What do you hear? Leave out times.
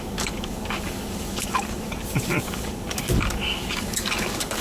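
A man enduring an extremely sour hard candy: scattered short grunts and mouth sounds, with knocks and creaks as he shifts in the car seat and grips the steering wheel.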